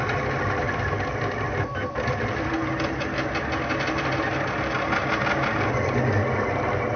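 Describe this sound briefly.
Rostock-style delta 3D printer printing nylon 618 filament: its stepper motors run steadily, giving a dense mix of changing motor tones over a low hum as the print head moves.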